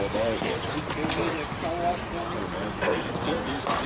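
Indistinct chatter of voices around a baseball field, with one sharp pop near the end as a pitched baseball smacks into the catcher's leather mitt.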